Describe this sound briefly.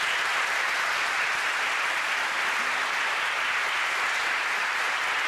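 Audience applauding.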